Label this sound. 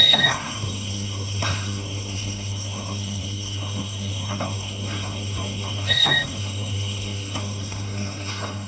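spot welder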